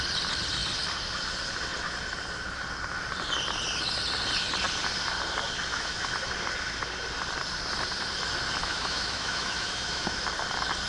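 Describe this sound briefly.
Electric go-kart running at speed, recorded onboard: a steady high motor whine over tyre and rolling noise. The whine bends up and down in pitch a few times, and a light rattle of ticks runs underneath.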